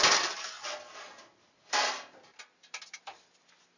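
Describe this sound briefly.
Galvanized sheet metal clattering and rattling in irregular bursts as it is handled and bent on a hand sheet-metal brake, turning a drive tab along its edge.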